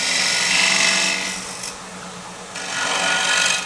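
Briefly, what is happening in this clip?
A spindle gouge cutting the face of a spinning basswood bowl blank on a Robust wood lathe: a hissing, scraping cut in several passes with short breaks between them, over the lathe's steady hum.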